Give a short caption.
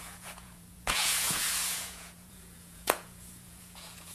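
Gloved hands handling things on a tabletop: a few soft clicks from a lipstick and its cap.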